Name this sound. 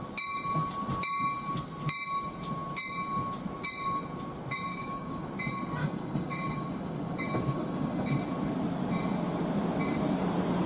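crossing bell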